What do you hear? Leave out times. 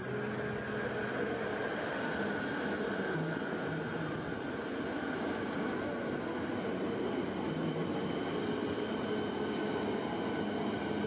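Electric suburban train moving along the station platform: steady running and wheel noise, with held tones from its electric motors.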